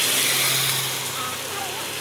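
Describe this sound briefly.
Motorcycle ride on a rough, muddy road: the engine runs under heavy wind and road noise as trucks pass close by.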